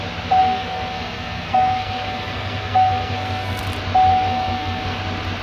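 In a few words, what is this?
diesel engine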